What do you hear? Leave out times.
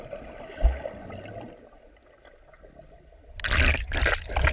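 Water heard through a submerged camera: muffled bubbling and gurgling.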